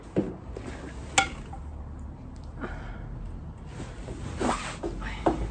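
Handling and movement noise as a person walks out onto a balcony with the phone and sits down: rustling, a sharp click about one and a half seconds in, and a few softer knocks near the end, over a low rumble.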